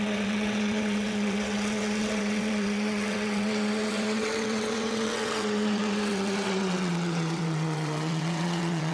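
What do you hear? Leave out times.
Turbocharged Cummins diesel in a first-generation Dodge Ram pickup running flat out under heavy load, pulling a weight-transfer sled.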